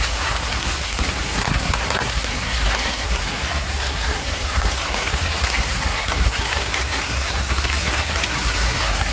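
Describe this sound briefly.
Steady rain falling, with many sharp drop ticks scattered through an even hiss over a low rumble.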